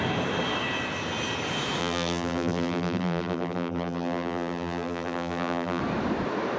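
Twin-engine jet airliner passing low overhead on final approach to land: a high engine whine over the jet noise fades out about two and a half seconds in as it passes over, leaving a steady rushing rumble as it moves away toward the runway.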